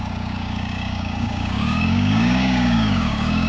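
Triumph Tiger 800XCx motorcycle's three-cylinder engine running steadily. About two seconds in it revs up and back down over a second and a half, then settles to a steady, slightly louder run.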